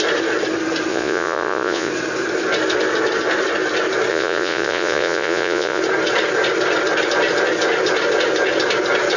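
Gas wok burner running with a steady rush under a wok, while a metal spatula scrapes and clicks against the pan as fried rice is stir-fried.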